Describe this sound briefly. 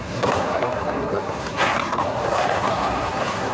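Skateboard wheels rolling over a concrete bowl, the rolling noise swelling and fading as the board carves.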